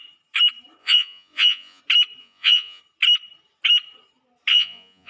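Female grey francolin calling: a run of about ten short, sharp, high notes, roughly two a second, followed near the end by one falling note.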